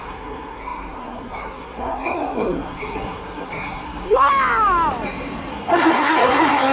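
Diesel locomotive air horn sounding as the train leaves the tunnel: a loud, steady chord that starts suddenly about five and a half seconds in and holds. Before it come a few short sliding rising-and-falling tones.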